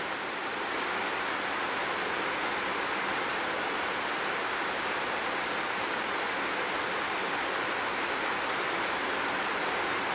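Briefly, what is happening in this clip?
Steady rain falling on a window and roof, an even hiss with no separate drops standing out.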